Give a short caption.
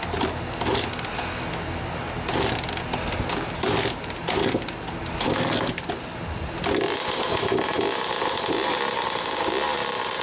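The freshly rebuilt two-stroke single-cylinder engine of a 2007 Honda CR85R dirt bike is being kick-started. It sputters and pops through several kicks.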